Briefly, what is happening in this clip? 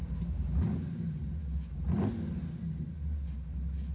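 Vintage pickup truck engine running with a steady low rumble, heard from inside the cab.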